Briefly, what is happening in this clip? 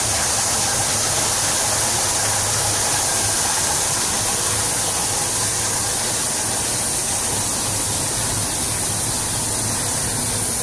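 Industrial plastic crusher (bottle granulator) running: a loud, steady mechanical whirr with a strong hiss on top.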